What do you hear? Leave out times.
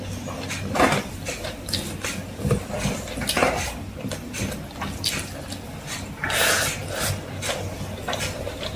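Close-miked eating sounds: wet chewing and lip smacking, with squishes and clicks of fingers mixing rice and chicken curry on a plate.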